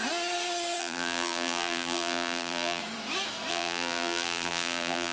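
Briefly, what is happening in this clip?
Several nitro RC monster truck engines racing at once, their high whine rising and falling as the throttles open and close.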